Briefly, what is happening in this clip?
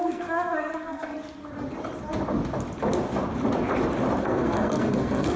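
Wooden boards and clamps knocked and set down on a wooden workbench while an aluminum sheet is bent, giving a string of separate thumps and bangs.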